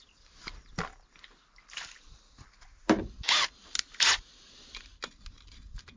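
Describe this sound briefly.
Hand tools and metal parts of an outboard's lower-unit water pump being handled while it is taken apart to reach the impeller: irregular sharp clicks and clinks.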